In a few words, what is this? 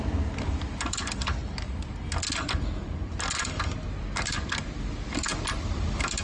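socket wrench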